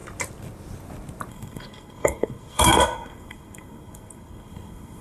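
Small clinks and scrapes of a stainless steel conical strainer against a glass bowl as fish broth is strained through it, with a sharp clink about two seconds in and a short, louder clatter about two and a half seconds in.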